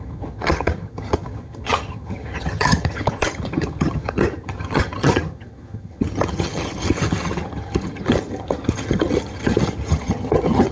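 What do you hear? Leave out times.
Cardboard packaging handled and opened by hand: a string of sharp snaps and scrapes as the box flaps are worked open.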